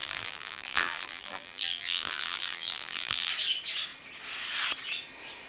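Paper and cardstock pages of a handmade spiral-bound recipe book rustling as they are handled and turned, in irregular bursts with a couple of sharp paper snaps.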